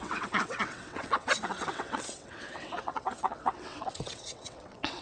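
Chickens clucking, a quiet run of many short calls, as they gather for thrown mealworm treats.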